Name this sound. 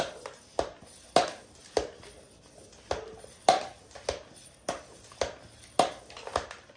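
bicycle pump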